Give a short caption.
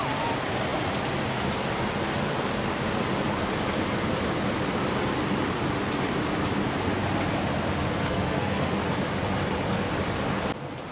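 Heavy rain falling steadily in a storm.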